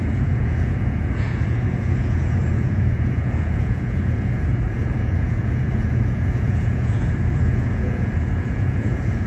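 Steady low rumble and hum with a faint steady high tone above it, unchanging throughout.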